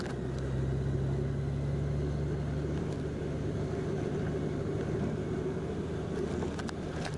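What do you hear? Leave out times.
Car being driven along a road: a steady low engine and tyre drone, with a few brief clicks now and then.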